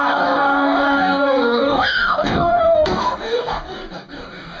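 A man's long held yell, sliding down in pitch about two seconds in, while he grabs and shoves a plastic-and-metal classroom chair. A couple of sharp knocks follow from the chair, then laughter.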